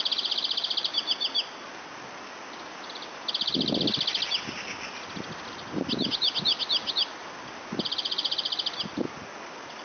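A songbird singing four short phrases of rapid trilled notes, each about a second long with pauses between; one phrase is made of quick up-and-down notes. A few soft low thumps come in between.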